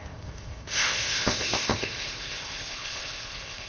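Crushed tomato poured onto onions frying in hot oil in a steel pot: a sudden loud sizzle about a second in that slowly dies down.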